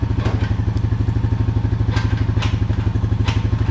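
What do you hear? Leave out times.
Honda Rancher 420 ATV's single-cylinder engine idling with a steady pulsing beat.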